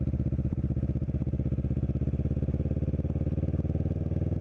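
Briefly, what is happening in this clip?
Kawasaki Ninja 650R's parallel-twin engine running under way at low speed. Its pitch climbs gradually as the bike gathers speed.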